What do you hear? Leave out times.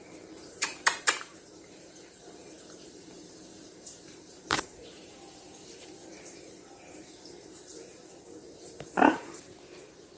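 Sharp clicks and taps from a blue-and-gold macaw moving on a wooden tabletop.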